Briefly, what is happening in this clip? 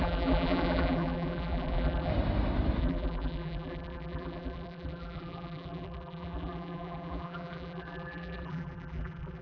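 Firefighting helicopter flying low past.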